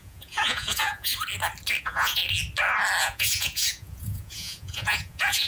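Blue budgerigar chattering: a quick run of short chirps, clicks and warbles, with a longer warble about three seconds in.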